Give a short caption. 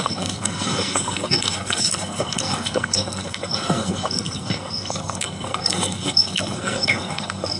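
Close-miked eating sounds: people chewing and slurping saucy stir-fried pork, with wooden chopsticks clicking irregularly against stainless steel bowls.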